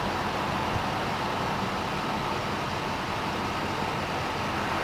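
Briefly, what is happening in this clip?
Engine of a supercharged, hydrogen-fuelled Chevy Silverado pickup running steadily at low speed, an even drone without changes in pitch.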